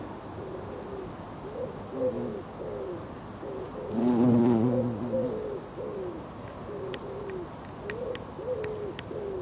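Bumblebee buzzing close by as it forages on flowers. Its low hum keeps wavering in pitch and swells loudest about halfway through as it comes nearest.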